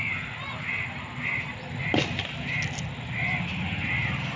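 A cricket bat striking the ball once, a sharp crack about two seconds in. A bird calls over and over in the background, short repeated calls.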